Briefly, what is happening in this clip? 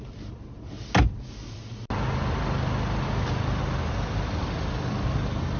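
A few sharp clicks and knocks of the car's interior trim being handled, two of them loud.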